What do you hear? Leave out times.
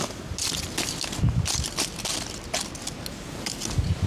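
Irregular crackling and snapping clicks.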